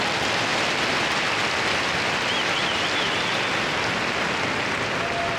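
Large arena crowd applauding a gymnast's uneven bars dismount. The clapping swells over the first second, then slowly dies away.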